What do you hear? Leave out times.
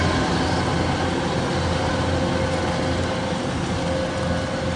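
Kubota DC105X rice combine harvester running.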